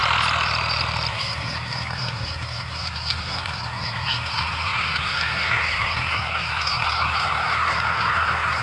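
Outdoor chorus of calling insects and frogs: a high, even chirp repeating about three times a second over a buzzing chorus that swells and fades twice.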